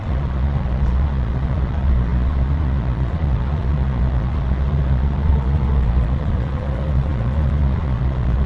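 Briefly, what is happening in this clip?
A Tokaido Shinkansen Kodama train pulling out of the station, heard from inside the passenger cabin. It is a steady low rumble, and a faint whine rises in pitch as the train picks up speed.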